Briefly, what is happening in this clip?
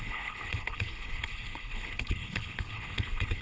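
Downhill mountain bike descending rough dirt and rock trail: low wind rumble on the microphone that swells and fades with speed, over constant sharp rattling clicks and knocks from the bike jolting over bumps.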